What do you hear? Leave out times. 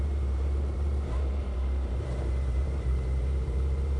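BMW K1100LT's inline-four engine running under way at road speed, a steady drone with wind rush over it and a thin high whine, its pitch and load shifting a few times with throttle and gear changes.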